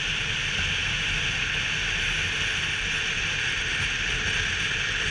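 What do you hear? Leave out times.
BMW R1200GS boxer-twin motorcycle cruising at a steady speed: constant wind rush over the camera microphone with the engine running steadily underneath, with no gear changes or revving.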